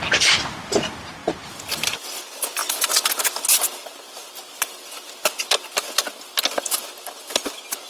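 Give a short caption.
Cotton sheet rustling and a few soft knocks as the sheet is tucked around a futon on a wooden bed frame.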